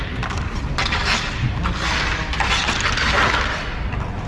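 Roller hockey play: sharp clacks of sticks and puck at the start and about a second in, then a longer clattering, scraping rush of skate wheels, sticks and puck on the rink surface.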